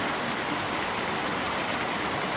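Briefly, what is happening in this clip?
Steady rain falling, an even hiss that holds unchanged throughout.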